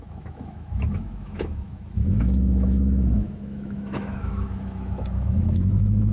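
Car sounds heard from inside the cabin: a low hum that twice rises into a loud, steady motor drone for about a second, the first starting and stopping abruptly, with scattered clicks and knocks.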